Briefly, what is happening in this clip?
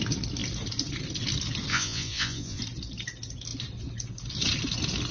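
Boiling water poured slowly from a small pot over chopped lobster meat in a plastic colander, running through and dripping into the sink to blanch the meat.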